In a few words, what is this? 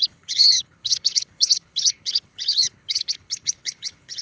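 bird chick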